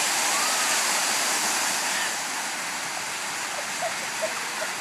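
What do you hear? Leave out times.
Many jets of a park fountain splashing down into the basin.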